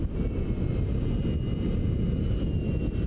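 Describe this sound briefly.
Wind rushing over the microphone of a paraglider in flight.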